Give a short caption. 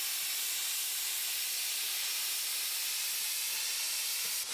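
Steam locomotive hissing as steam blows out by its cylinders.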